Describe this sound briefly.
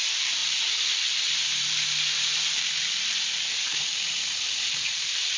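Chicken pieces searing in hot cooking oil in a pan, a steady loud sizzle that carries on unbroken.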